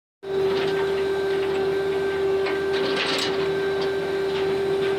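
Ship's mooring winch machinery running with a steady hum at one pitch, with a few sharp metallic clanks about three seconds in. It starts after a moment's silence.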